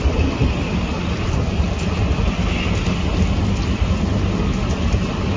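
Steady typhoon rain hiss, with low wind noise on the microphone.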